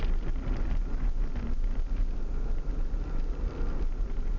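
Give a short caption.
Car engine and road noise heard from inside the cabin while driving, the engine's pitch rising and falling.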